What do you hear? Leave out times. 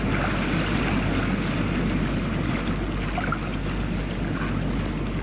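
Steady rushing noise, even throughout, over a low constant hum.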